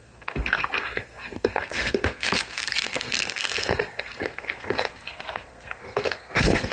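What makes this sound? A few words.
chewing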